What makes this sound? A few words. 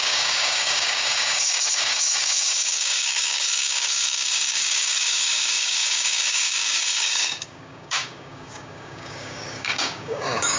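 angle grinder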